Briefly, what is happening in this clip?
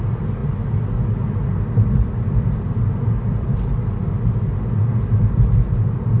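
A car driving along a road: a steady low rumble of tyres and engine, with faint scattered ticks.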